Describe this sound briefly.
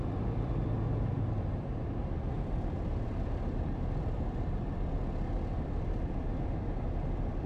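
Single-engine light aircraft's piston engine and propeller heard from inside the cockpit, running steadily while taxiing.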